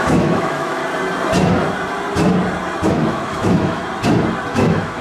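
GWR 4200 class 2-8-0 tank engine No. 4247 pulling away: its exhaust chuffs come slowly at first, then quicken to about two a second.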